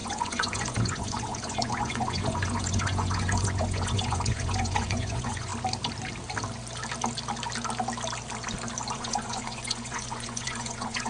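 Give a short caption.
Water jets of a small hummingbird fountain trickling and splashing, with a steady patter of falling drops.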